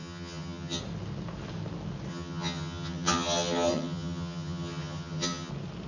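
A silicone spatula stirring and scraping rice against the sides of a metal pressure-cooker pot, in four separate strokes, the loudest a little past three seconds in. Under it a faint steady sizzle of the rice drying over the heat.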